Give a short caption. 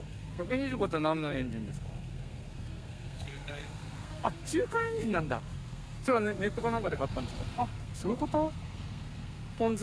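A motorcycle engine idling steadily close by, with voices talking over it now and then.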